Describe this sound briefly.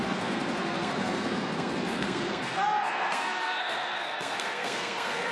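Indoor hockey play in a large, echoing sports hall: repeated knocks of sticks and ball on the wooden floor, mixed with players' and spectators' voices calling out.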